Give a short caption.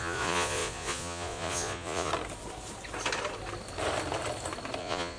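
Raw quail eggs clicking against each other as they are handled in a plastic basket and set into a metal pot: an irregular run of small sharp clicks and rattles.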